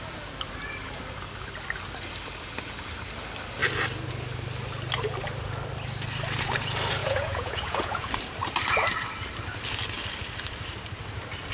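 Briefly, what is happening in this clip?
Forest stream trickling and splashing, with scattered clicks.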